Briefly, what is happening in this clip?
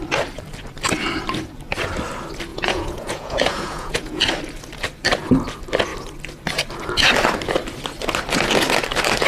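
Close-miked eating sounds: irregular crunching, tearing and chewing of food.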